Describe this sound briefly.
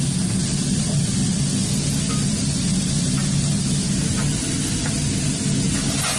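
Burger patties sizzling on a grill, a steady hiss over a constant low machine hum, with a few scattered sharp clicks.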